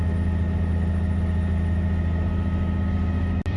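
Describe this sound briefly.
Bell 505 helicopter running steadily.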